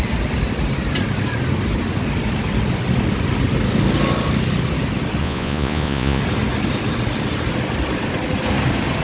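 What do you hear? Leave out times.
Road traffic passing close: engines of motorbikes, minivans and taxis running on the street.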